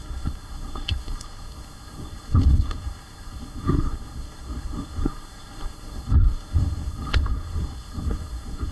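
A fish finder's sound running faintly in the background over a steady low rumble. There are a few small clicks, and one dull thump about two-thirds of the way in is the loudest sound.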